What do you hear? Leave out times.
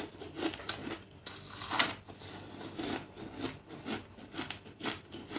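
Frozen shaved ice crunched and chewed in the mouth at close range: a dense run of irregular crackling crunches.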